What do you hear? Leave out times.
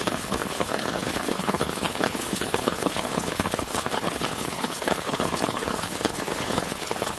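Heavy rain falling steadily, pattering densely on a clear plastic tarp shelter and the wet ground around it.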